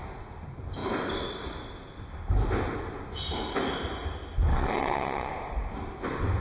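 Squash rally: a hard ball is struck by rackets and hits the court walls roughly once a second, and each hit rings in the enclosed court. Shoes squeak briefly on the wooden floor as the players move, about a second in and again in the middle.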